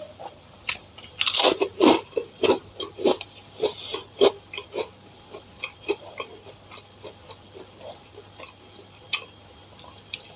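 Close-miked chewing of crunchy food: a burst of loud crunches about a second in, then softer wet chewing clicks that thin out and taper off.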